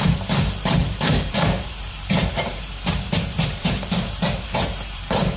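Kitchen knife slicing an onion on a plastic cutting board: a steady run of knocks of the blade against the board, about three a second, pausing briefly twice.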